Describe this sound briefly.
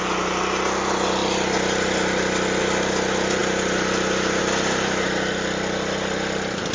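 Honda GX120 engine on a California Trimmer reel mower running steadily after a warm start, with the reel driven through the newly adjusted belt and clutch and spinning on its bedknife without cutting grass, metal on metal.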